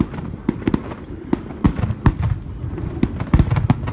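Fireworks finale: aerial shells bursting in quick, irregular succession, about ten sharp bangs over a low continuous rumble, the loudest a little past the middle.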